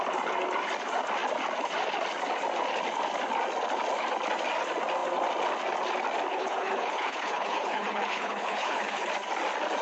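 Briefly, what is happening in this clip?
Steady rush of wind and road noise from a motorcycle moving at highway speed, with a faint low engine hum underneath.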